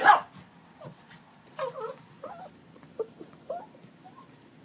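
A dog gives one loud bark just after the start, then a series of shorter, quieter whines and yips: excited, roused by the cue 'Who is it?'.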